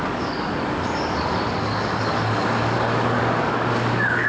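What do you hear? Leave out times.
City street ambience.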